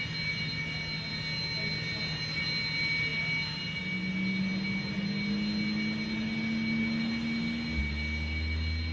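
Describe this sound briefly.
Su-30MKM's twin AL-31FP turbofan engines running on the ground, a steady high turbine whine over a low hum.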